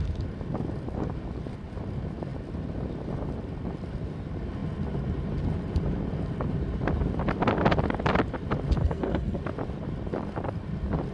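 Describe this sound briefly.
Wind buffeting the microphone of a handlebar-mounted bike camera at about 38 km/h, over a steady low rumble of tyres on the road.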